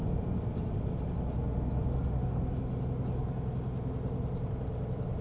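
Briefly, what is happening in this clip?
Mercedes-Benz Citaro G (O 530 G) articulated bus with its ZF automatic gearbox running: the diesel engine hum rises in pitch, drops away, holds steady.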